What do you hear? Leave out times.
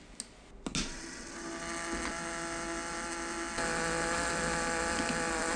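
Plastic Lego Technic parts clicking and knocking sharply as they are handled and fitted, a quick irregular series of snaps.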